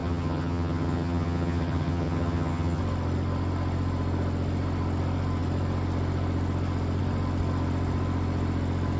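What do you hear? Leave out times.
Farm tractor engine running steadily under load while pulling a side-delivery hay rake.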